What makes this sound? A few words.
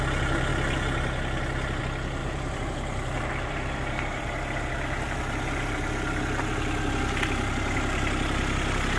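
excavator engine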